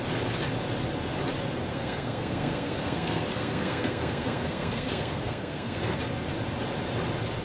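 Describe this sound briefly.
1977 KONE inclined elevator cab travelling up its sloping track: a steady mechanical rumble of the running cab.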